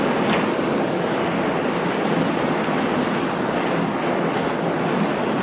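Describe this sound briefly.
Steady rushing background noise with no distinct events and no speech.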